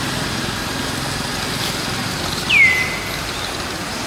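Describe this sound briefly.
Steady low rumble of distant traffic.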